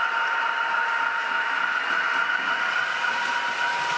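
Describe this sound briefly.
H0-scale model freight train running on the layout track, a steady whine over the rattle of the wheels.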